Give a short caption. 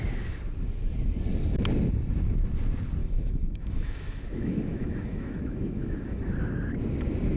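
Airflow buffeting the microphone of a pole-held action camera on a tandem paraglider in flight.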